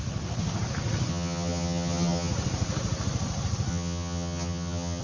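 An engine running steadily: a low, even rumble with a fast flutter, under a broad hiss.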